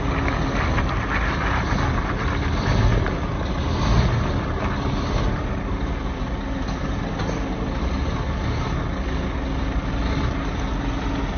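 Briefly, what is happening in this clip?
Scania G480 tractor unit's 13-litre straight-six diesel idling steadily.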